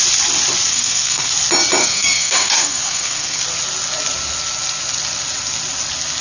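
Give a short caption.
Boiled chickpeas frying in oil in a kadhai, a steady sizzle, while they are stirred with a spoon.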